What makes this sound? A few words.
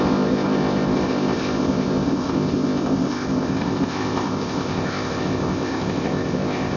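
vehicle wind noise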